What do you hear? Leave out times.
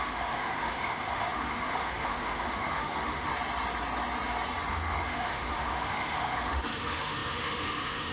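Sujata mixer-grinder motor running steadily, blending a jar of mango milkshake.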